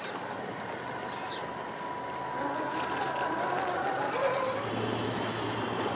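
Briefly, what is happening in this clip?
Electric drivetrains of RC scale crawler trucks whining as they drive through a shallow running stream, with the water rushing and splashing around the tyres.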